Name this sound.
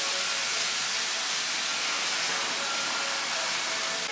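hiss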